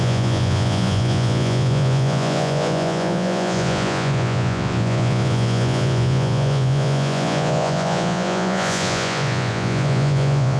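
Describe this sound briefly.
Toyota Supra's turbocharged 2JZ-GTE straight-six on a chassis dyno, pulled at full throttle through the gears: the engine note climbs and drops sharply at three shifts, with a short hiss at two of them. A long final pull rises steadily.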